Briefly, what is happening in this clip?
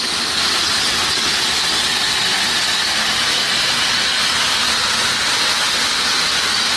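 Several battery-powered toy trains running at once on plastic track.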